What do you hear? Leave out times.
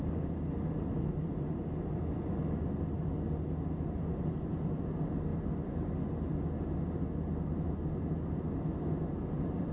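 Steady cabin drone of an Airbus A320 in cruise flight, heard from inside the cabin: an even, deep rumble of engine and airflow noise that holds without change.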